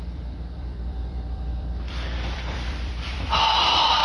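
Low steady room hum, then, about three and a half seconds in, a loud breathy snort of laughter from a person.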